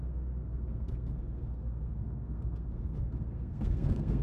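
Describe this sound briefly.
Corvette V8 engine pulling away from low speed, heard from inside the cabin.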